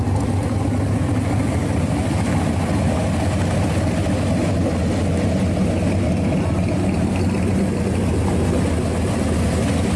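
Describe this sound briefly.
Engines of classic muscle cars driving slowly past.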